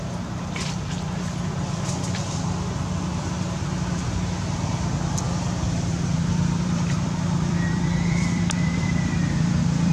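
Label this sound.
vehicle engine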